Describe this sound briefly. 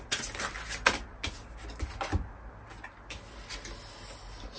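A deck of oracle cards being handled and shuffled over a wooden table.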